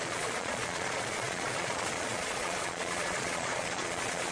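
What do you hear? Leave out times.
Water of a volcanic hot spring running steadily in a shallow pool.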